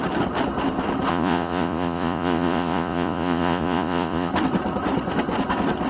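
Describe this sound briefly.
Rail motorcar (speeder) running steadily at low speed, its small engine droning with frequent clicks and rattles from the car and its steel wheels on the rails.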